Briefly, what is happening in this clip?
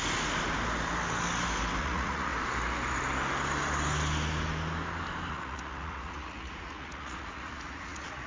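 Road traffic.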